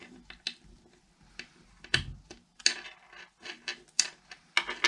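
Small parts of a replacement tension cleat being handled and set down on a wooden board: a scatter of sharp clicks and taps, the loudest about two seconds in and near the end.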